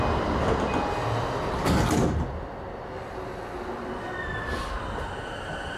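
Passenger sliding doors of a JR E233-5000 series electric train closing, shutting with a loud double thump about two seconds in. The sound then falls to a quieter steady hum inside the car, and a faint steady whine starts later on.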